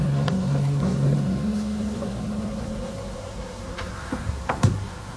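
The last sustained piano chord ringing out and fading away, followed by faint scattered ticks and a few louder clicks about four and a half seconds in.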